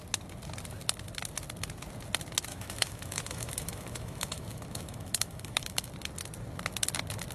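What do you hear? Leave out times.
Fire crackling in the kiln: many irregular sharp cracks throughout, over a steady low rumble.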